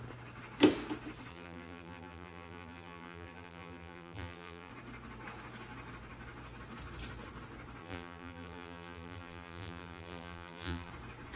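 Soft panting in a quiet room, with one sharp click about a second in and a few fainter clicks later.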